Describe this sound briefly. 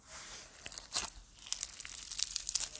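Floam slime full of small foam beads being squeezed, kneaded and stretched by hand, giving dense crackling and popping.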